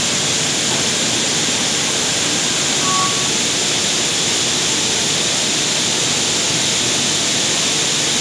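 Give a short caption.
Heavy-component cleaning machine running: a steady rushing hiss of its washing spray and pump, with a faint hum underneath and no change throughout.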